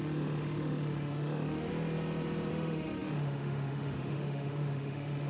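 Off-road vehicle driving on a rough dirt track: its engine runs with a steady drone that dips a little in pitch about three seconds in, under a constant rush of road noise.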